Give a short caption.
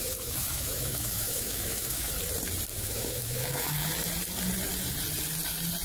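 Meat sizzling over hot charcoal on a grill: a steady hiss of fat frying, with a few sharp pops.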